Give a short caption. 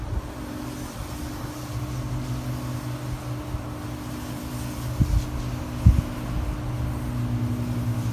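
A motor running steadily with a low hum, under a light hiss, with a few irregular low thumps standing out now and then.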